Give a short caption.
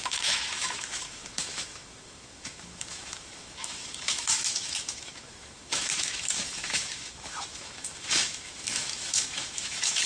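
Footsteps crunching through dry fallen leaves and brush.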